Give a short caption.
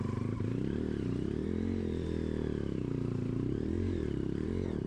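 230 cc trail motorcycle engine being ridden off-road, revving up and down as the throttle is worked.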